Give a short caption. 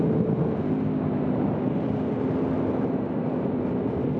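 Aprilia Tuono V4 1100's V4 engine pulling through a series of corners.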